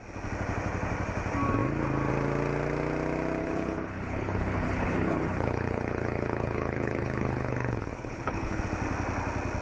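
Royal Enfield Interceptor 650's parallel-twin engine running on the road. It climbs in pitch as the bike accelerates, drops away about four seconds in, climbs again and eases off about eight seconds in.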